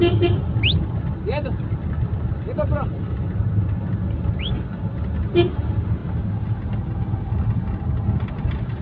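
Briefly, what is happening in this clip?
A vehicle heard from inside its cabin: steady low engine and tyre rumble while driving on a wet road.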